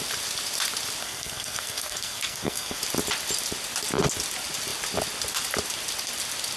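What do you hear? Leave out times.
Sleet and wet snow falling on ice-coated branches and snow.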